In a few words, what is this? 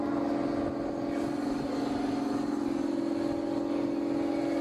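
boat engine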